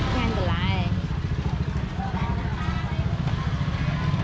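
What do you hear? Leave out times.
A motorbike engine idles close by with a steady low drone, under people chattering.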